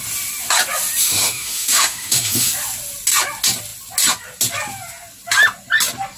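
Metal spatula stirring pieces of stingray in a metal wok, with irregular scrapes and clanks against the pan over a light sizzle of frying in oil.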